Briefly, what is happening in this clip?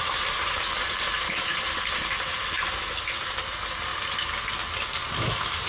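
Chopped onion hitting hot soybean oil and frying.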